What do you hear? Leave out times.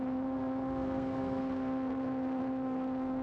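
RC model airplane's motor and propeller running as a steady whine on the onboard camera.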